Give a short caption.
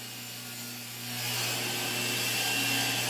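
Electric power saw cutting wood: a few short bursts that stop sharply.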